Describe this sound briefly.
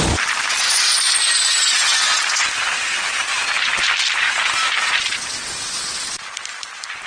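Dry straw rustling and swishing as it is pulled apart and scattered by hand.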